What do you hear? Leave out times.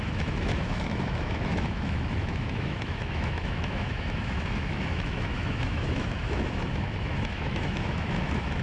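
Steady, loud wind rumble buffeting the microphone of a camera mounted on a road bike racing at about 30 mph.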